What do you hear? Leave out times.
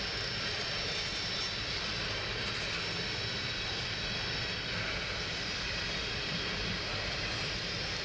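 Freight train of covered hopper cars rolling past at close range: a steady rumble of steel wheels on rail.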